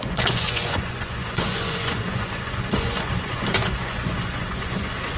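Car's electric window motor whirring in two short runs, about one and a half and two and a half seconds in, as the side window is lowered. A few sharp clicks come near the start, over a steady low rumble from the rainstorm.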